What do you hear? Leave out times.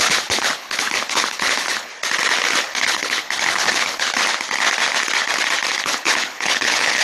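Ground firework fountain throwing crackling sparks: a dense, rapid crackle of many small pops.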